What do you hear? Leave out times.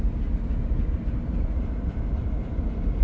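Steady road and engine noise inside a moving car's cabin, a low rumble with tyre hiss.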